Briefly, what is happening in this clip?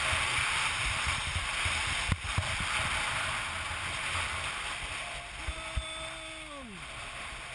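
Skis hissing and scraping over groomed snow, with wind rushing and buffeting the camera microphone as speed builds.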